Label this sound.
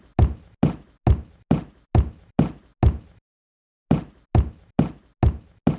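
knocking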